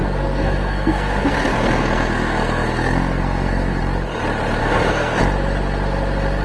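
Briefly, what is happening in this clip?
Tractor engine running steadily with a low, even beat, its pitch stepping up and down a few times.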